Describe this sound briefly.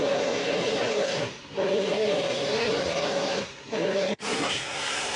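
Motorcycle air blower forcing a stream of air over a washed motorcycle, a loud steady rushing hiss that blows the water off after washing.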